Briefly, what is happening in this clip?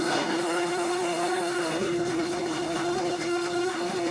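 Gas forge running: a steady hum with scattered crackles.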